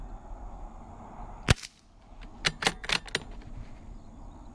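A single .22 LR rifle shot from a Ruger Precision Rimfire bolt-action rifle, sharp and brief, about one and a half seconds in. About a second later comes a quick run of four metallic clicks as the bolt is worked to eject the case and chamber the next round.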